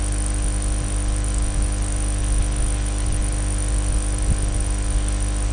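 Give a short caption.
Steady electrical mains hum and buzz with a thin high hiss, and a few faint clicks.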